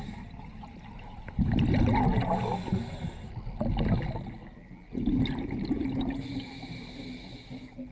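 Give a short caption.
Scuba diver breathing through a regulator underwater: a hissing inhale.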